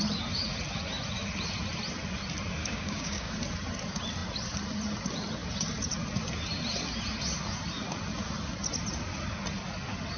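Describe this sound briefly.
Outdoor ambience: a steady low rumble, with small birds giving brief high chirps scattered throughout.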